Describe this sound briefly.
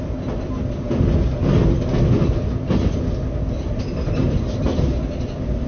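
RER B electric commuter train running at speed, heard from inside the driver's cab.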